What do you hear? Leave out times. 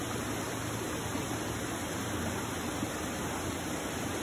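Steady rushing and splashing of churning water in round plastic fish-rearing tubs full of grouper fingerlings.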